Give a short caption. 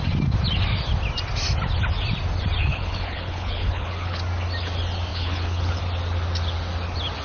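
Birds chirping outdoors: many short, high chirps and calls, frequent throughout, over a low rumble.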